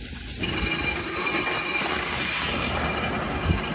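A plastic tub dragged across ice, making a steady rough scraping that starts about half a second in.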